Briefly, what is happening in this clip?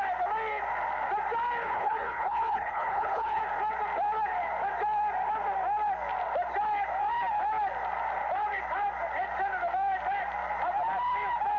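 Old 1951 radio broadcast of a baseball play-by-play: the announcer shouting excitedly and without pause over crowd noise. The recording is thin and tinny.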